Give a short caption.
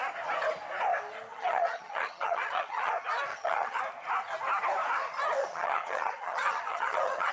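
A pack of hunting dogs barking and yelping over one another without a break, many dogs at once, excited on the hunt.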